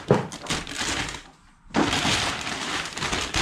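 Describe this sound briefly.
Thin plastic sheeting crinkling and rustling as it is pulled off an engine block.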